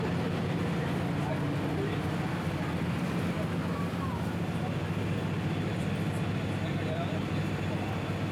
Toronto Division, ON, Canada - Ferry to Toronto Islands
Recorded on the Sam McBride ferry to Toronto Islands, leaving mainland ferry terminal and arriving at Centre Island terminal.